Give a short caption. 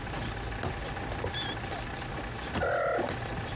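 Newborn kittens mewing.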